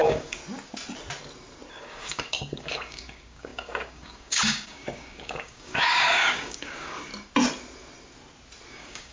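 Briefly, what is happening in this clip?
Close-miked drinking from a glass flask: irregular sips, slurps and swallows of liquid, with sharp clicks of the glass at the lips.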